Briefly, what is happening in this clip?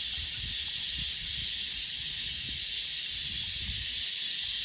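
Loud, steady, shrill chorus of cicadas droning without a break, with occasional low thumps underneath.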